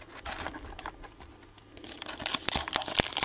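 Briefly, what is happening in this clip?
Cellophane wrapper of a trading-card pack crinkling and tearing as it is opened.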